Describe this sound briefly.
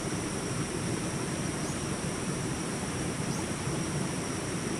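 Jungle insects droning steadily at a high pitch.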